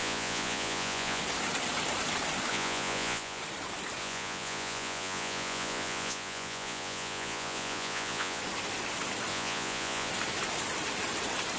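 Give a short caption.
Heavy rain falling steadily on clay roof tiles and foliage, a dense even hiss of countless drops.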